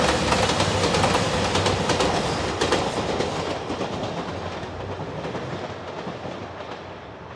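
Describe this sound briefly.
JR Shikoku 2700 series diesel express train passing at speed, its wheels clacking rapidly over the rail joints.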